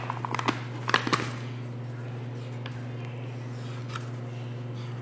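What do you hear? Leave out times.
Hands tossing chicken pieces in flour in a stainless steel bowl.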